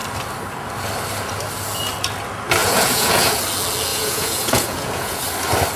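BMX bike on dirt trail jumps: a rush of tyres on dirt from about two and a half seconds in, then a sharp knock about a second later as the bike lands, over a steady faint hiss.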